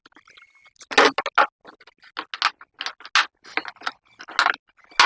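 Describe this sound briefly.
A hand screwdriver drives screws back into the plastic bottom cover of an electric water heater, making irregular clicks and scrapes.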